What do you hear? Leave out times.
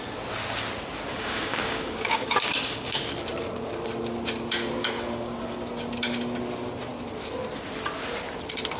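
Metal spanner clicking and clinking on the bolts of a car's front brake caliper as they are tightened.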